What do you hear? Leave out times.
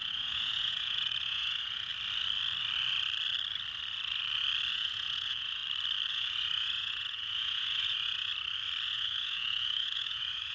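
Chorus frogs (Pseudacris) calling in a dense, unbroken chorus: many overlapping calls, each a short rising trill like a fingernail run along a comb, repeated over and over.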